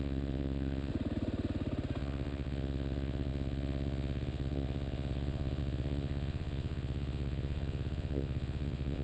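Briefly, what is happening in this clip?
KTM dirt bike engine running at low, slowly varying revs while crawling up rocky singletrack.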